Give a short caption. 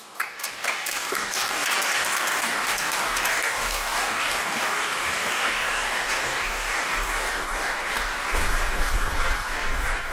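Concert audience applauding.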